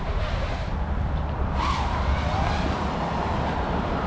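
Steady low outdoor background rumble, with faint short rising-and-falling tones about two seconds in.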